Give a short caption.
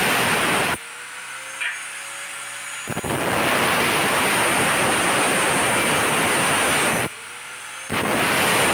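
Handheld angle grinder with a cut-off disc spinning up with a rising whine and running free.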